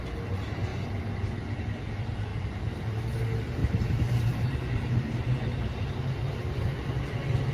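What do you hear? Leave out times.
Amtrak passenger train of Amfleet coaches rolling past: a steady rumble of steel wheels on rail.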